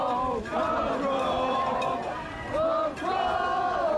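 A crowd of people singing loudly together, long held notes that rise and fall, with brief breaks for breath.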